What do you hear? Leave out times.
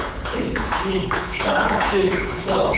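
Table tennis rally.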